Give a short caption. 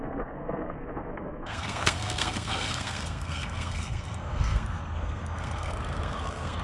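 A hooked largemouth bass thrashing and splashing at the surface during the fight, with a few sudden splashes.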